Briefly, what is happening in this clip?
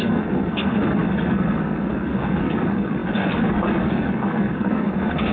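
1984 Ford F-250's 6.9-litre IDI V8 diesel running as the truck drives along, heard from inside the cab as a steady low drone, with a few brief high-pitched squeaks over it.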